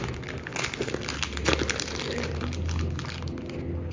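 Foil booster-pack wrappers crinkling as they are handled, a faint dense crackle that thins out toward the end.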